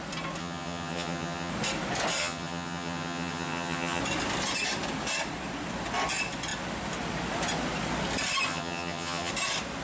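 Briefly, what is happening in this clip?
Kobelco SK130 hydraulic excavator running under load as it works its boom and bucket through mud and rock, with a steady engine note and repeated metallic clanks and knocks throughout.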